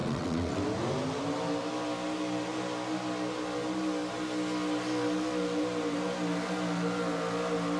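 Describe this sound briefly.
Econo Rod class pulling tractors under full throttle pulling the sled.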